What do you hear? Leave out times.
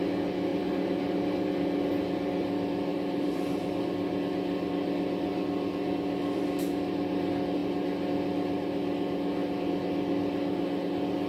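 Electric oven running with a steady, even hum, with a few faint clicks.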